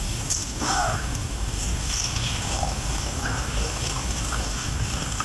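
Water poured from a small metal camping pot into a cup, a soft trickling splash, over a steady low rumble.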